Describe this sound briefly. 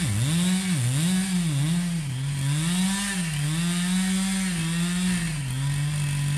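Husqvarna 395 two-stroke chainsaw run up to full throttle in four bursts while cutting rubberwood logs, falling back to idle between them. In the last and longest burst the engine speed dips and recovers over and over.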